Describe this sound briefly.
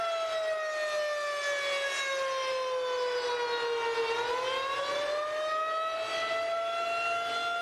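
Federal Signal 2001-DC rotating electromechanical warning siren sounding the attack signal.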